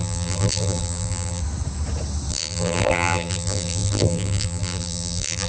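A few sharp clicks and clacks, the loudest about two seconds in, as a distributor cap and its plug wires are handled and seated on an old truck engine. A steady high chirring of crickets runs underneath.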